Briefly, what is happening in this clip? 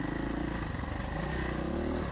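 Suzuki motocross bike engine being ridden hard, revving up and dropping back again and again as the throttle opens and closes.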